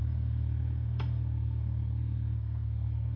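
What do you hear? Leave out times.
Can-Am Maverick X3's turbocharged three-cylinder engine idling through a full Evolution Powersports aftermarket exhaust: a steady, deep drone with a few light clicks.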